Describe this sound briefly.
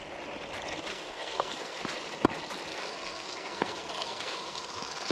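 Outdoor hiss with scattered sharp knocks.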